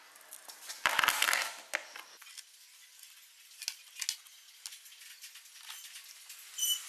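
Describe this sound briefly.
Small steel ball bearings, washers and a bolt clinking and tapping against each other and the workbench as they are handled.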